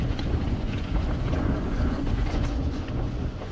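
Mountain bike descending a wet, muddy dirt trail at speed: wind buffeting the microphone over tyres rolling through mud, with scattered small clicks and knocks from the bike.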